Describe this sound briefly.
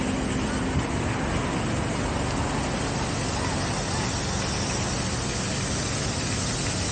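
Outdoor city background.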